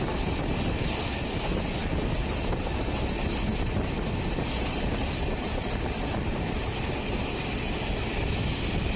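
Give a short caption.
Sawantwadi–Diwa passenger train running along the track, heard from on board: a loud, steady rush of wheels on rail.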